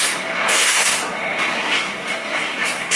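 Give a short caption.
Freshly sharpened kitchen knife slicing through a sheet of newspaper: about five short, crisp hissing cuts. The clean cuts are a paper test of the edge's sharpness.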